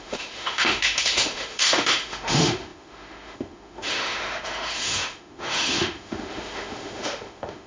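Felt-tip marker drawn across a cardboard shoebox in several short scratchy strokes, with light knocks and rustles as the box is handled.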